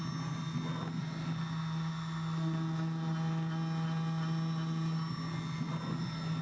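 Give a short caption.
CNC milling machine cutting bone nut blanks under coolant spray: a steady spindle hum.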